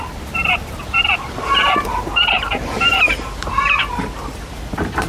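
Japanese quail calling: a quick, uneven run of short chirping calls, several a second.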